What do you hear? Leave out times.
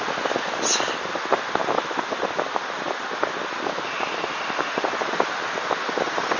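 Airflow rushing over a paraglider's harness-mounted camera in flight.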